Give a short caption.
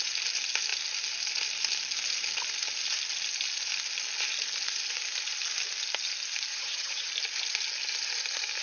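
Minced-meat meatballs sizzling in a cast iron pan over a small wood fire.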